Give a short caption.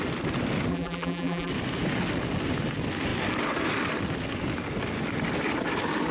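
Wind rushing hard over an action camera's microphone on an e-mountain bike in a fast descent.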